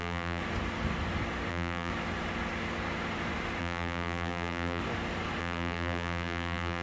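Electric radiator cooling fan of a 2008 Lexus GS running with a steady hum, switched on with the ignition while the engine itself will not crank.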